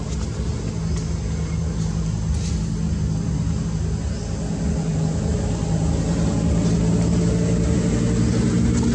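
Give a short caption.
A motor vehicle's engine running steadily.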